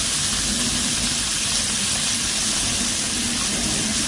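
Sliced sausage frying in melted butter in a skillet, a steady sizzle.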